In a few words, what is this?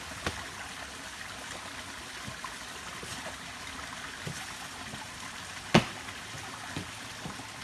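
water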